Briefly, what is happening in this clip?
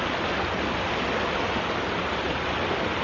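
River water rushing over rocks in small rapids: a steady, loud rush of water.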